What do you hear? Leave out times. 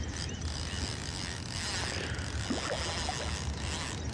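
Fishing reel ratcheting with fast, even clicks as it is worked while a hooked grass carp is played at the surface.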